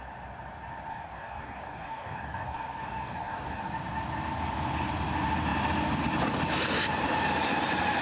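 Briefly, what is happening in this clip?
BNSF double-stack intermodal train led by GE ES44C4 diesel locomotives.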